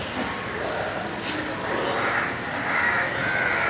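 Birds calling repeatedly, several short harsh calls about a second apart.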